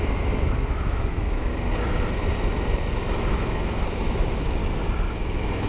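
KTM 1290 Super Adventure S's V-twin engine running with heavy wind rush on the bike-mounted camera, as the motorcycle slows from about 60 to under 50 km/h into a bend. The sound is a steady, low rumble.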